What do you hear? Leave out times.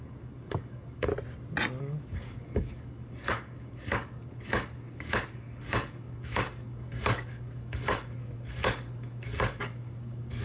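Chef's knife slicing green bananas on a plastic cutting board.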